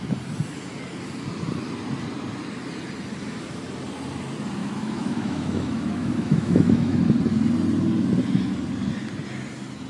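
A road vehicle passing on the street: its engine and tyre noise swell over a few seconds, peak about two-thirds of the way in, then fade away. A few light knocks are heard near the start.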